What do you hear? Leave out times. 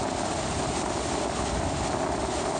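Force 5 to 6 wind buffeting the microphone aboard a container ship in rough sea, a loud steady rush mixed with the hiss of the bow wave breaking.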